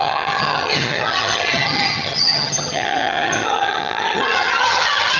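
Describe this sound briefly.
A youth girls' basketball game in a large, echoing gym: a ball bouncing on the court amid unintelligible calling and shouting from players and spectators.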